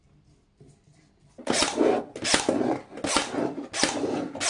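Cordless brad nailer firing a run of brads into a pine rail, about two shots a second after a quiet start.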